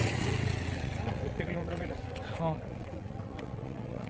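A motor vehicle's engine running with a steady low hum that surges at the start and gradually fades away, as of a vehicle passing close by and moving off.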